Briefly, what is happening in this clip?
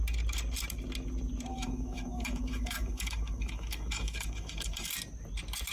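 Small nut and lock washer being turned by hand onto a bolt through a thin metal bracket.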